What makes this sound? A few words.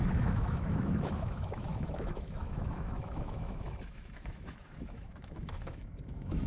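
boat at sea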